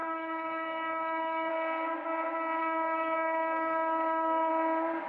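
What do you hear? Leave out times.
WAP7 electric locomotive sounding one long, continuous horn as it approaches at full speed.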